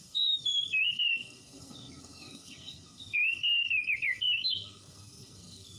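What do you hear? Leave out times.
Male oriental magpie-robin singing.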